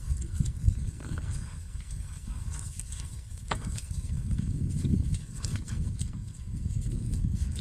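Lambs crowding and eating at a metal feed trough: scattered clicks, knocks and scuffs of hooves and feed, over a steady low rumble.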